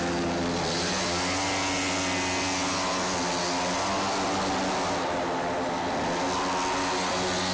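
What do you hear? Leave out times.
Speedway motorcycles running around a shale track: loud engine note that rises and falls over and over as the throttle is opened and shut through the laps.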